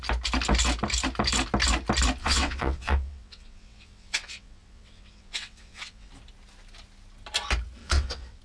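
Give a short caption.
Plastic paint edger being worked by hand: its roller is rolled back and forth in a plastic paint tray.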